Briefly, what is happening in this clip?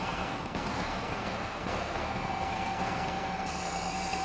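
Self-loading concrete mixer truck's diesel engine running steadily.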